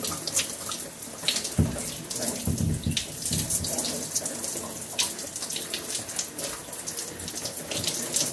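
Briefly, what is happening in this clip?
Shower water running and splattering onto wet hair, skin and the tiled stall during a hair wash.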